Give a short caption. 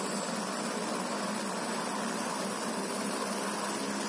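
Light turbine helicopter running on the ground, its rotor turning and its turbine whine rising slowly.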